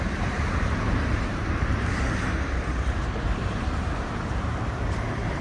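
Steady hum of road traffic from passing cars, with a low rumble underneath.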